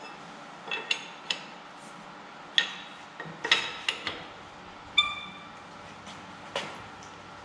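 Irregular sharp metallic clinks, a few with a brief ring, from metal tools and wheel bolts being handled at a car wheel during a tyre change.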